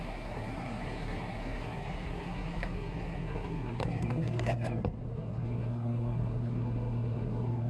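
A vehicle engine running steadily at low speed, getting a little louder about halfway through, with a single sharp knock about five seconds in and a few light clicks.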